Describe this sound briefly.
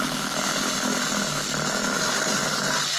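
Handheld milk frother's small electric motor whirring as its whisk spins in oil and melted beeswax in a glass jar, emulsifying it into a salve.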